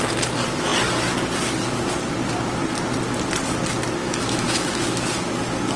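Baking paper crackling and rustling as it is peeled off a baked coffee sponge sheet, over a steady low hum.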